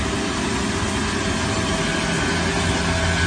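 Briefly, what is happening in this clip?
Loud, steady low drone with a rushing hiss inside the cabin of a Sukhoi Superjet 100 airliner on fire after an emergency landing.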